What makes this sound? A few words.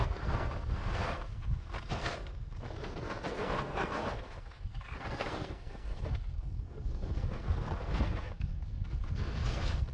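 skis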